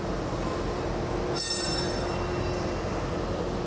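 Flange roll forming machine line running with a steady mechanical hum. About one and a half seconds in there is a brief high metallic squeal.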